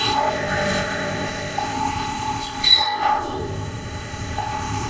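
Level-crossing warning signal sounding, alternating between two tones. About three seconds in, the approaching diesel locomotive gives one short horn blast, the loudest sound, over the low rumble of the train.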